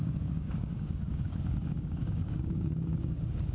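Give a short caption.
Several cruiser motorcycle engines running together in a steady, loud low rumble.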